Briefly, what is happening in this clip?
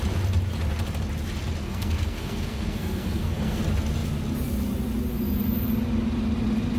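On board a Scania N230UD OmniCity double-decker bus under way: its Scania DC9 diesel engine, a nine-litre five-cylinder, and ZF Ecomat 5HP500 automatic gearbox running. A heavy low rumble with a droning note that dips and rises in pitch several times as the bus pulls along.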